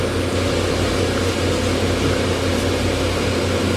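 Steady drone of the electric blower fans that keep airblown inflatables inflated, running continuously.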